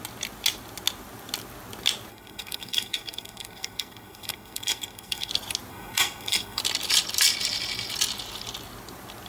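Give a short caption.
Hard plastic parts of a 1:24 Maisto Ferrari Enzo die-cast model being handled and pressed together.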